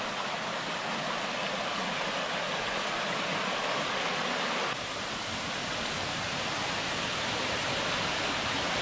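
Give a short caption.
Waterfall: steady rushing water with no tone or rhythm.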